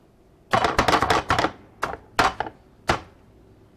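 Chef's knife chopping diced onion on a plastic cutting board: a quick run of knife strikes about a second in, then a few single chops.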